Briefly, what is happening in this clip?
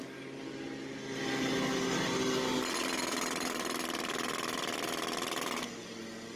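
Jackhammer breaking up street pavement.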